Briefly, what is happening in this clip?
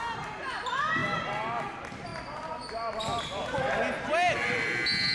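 Basketball game sounds echoing in a large gym: a ball bouncing, sneakers squeaking on the hardwood floor and indistinct voices.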